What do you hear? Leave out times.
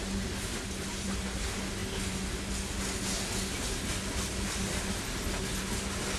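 Coal train's open-top hopper cars rolling past at speed: a steady rumble of steel wheels on rail, clattering over the rail joints, with a steady low hum.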